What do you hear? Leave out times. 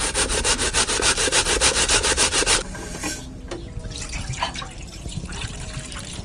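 Coconut flesh grated on a hand-held metal grater.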